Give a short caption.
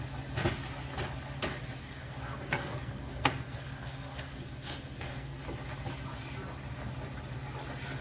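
Wooden spatula scraping and tapping against a pan while stirring ground beef and broccoli.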